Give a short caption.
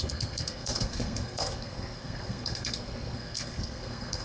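Typing on a computer keyboard: faint, quick, irregular keystrokes in short runs with brief pauses between them.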